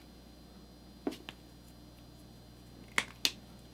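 Small, sharp plastic clicks from handling a micropipette, which ends with the used tip being ejected into a plastic box. There are four clicks in two pairs, the first pair about a second in and the second near the end.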